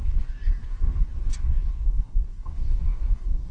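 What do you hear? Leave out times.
Low, uneven rumble of wind and water around a small fishing boat, with faint voices now and then.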